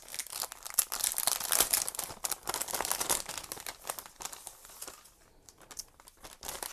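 Crinkly packaging of a card-making kit rustling and crackling as it is handled. There is a dense run of fine crackles that eases off briefly about five and a half seconds in.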